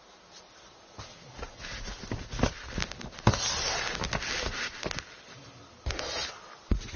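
Hands handling an inflated vinyl Intex Atlantic 100 boat: irregular rustles, squeaks and clicks of the vinyl, with a loud hissing rustle about three and a half seconds in and another shorter one near the end.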